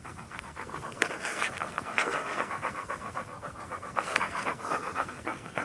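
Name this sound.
dog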